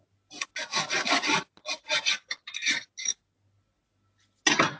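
A run of short, dry rasping rubs and scrapes over the first three seconds or so, then a pause and one more rasp near the end.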